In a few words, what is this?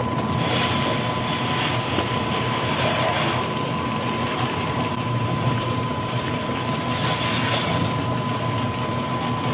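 chicken plucker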